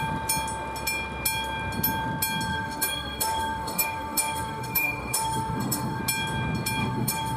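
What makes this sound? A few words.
crossing bell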